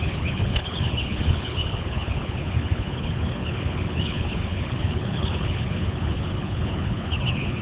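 Outdoor ambience: a steady low rumble of wind on a phone microphone, with faint, scattered high chirping of distant birds throughout.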